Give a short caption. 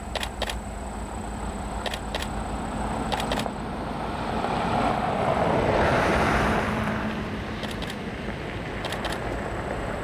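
A road vehicle passing by.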